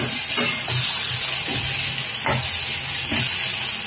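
Chopped vegetables sizzling in a frying pan while a wooden spatula stirs them. A few sharp knocks of the spatula against the pan stand out, about half a second in and again about two and a half seconds in.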